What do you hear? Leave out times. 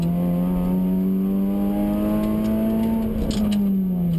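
Honda Fit RS (GE8) 1.5-litre four-cylinder engine heard from inside the cabin while the car is driven hard around a circuit: the engine note climbs under acceleration and drops with gear changes and braking, over and over.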